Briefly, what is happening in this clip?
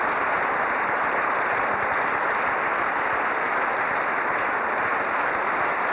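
Audience applauding at a steady level.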